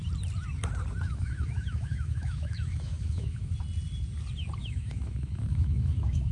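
Birds chirping: a quick run of short, arched calls about half a second in, then a few scattered calls, over a steady low rumble.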